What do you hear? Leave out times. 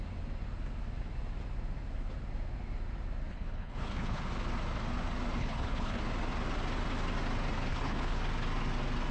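Truck engine running steadily while driving, with road noise.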